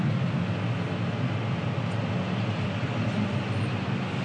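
John Deere 6R tractor engine running steadily while the tractor drives, an even low drone with no change in pitch.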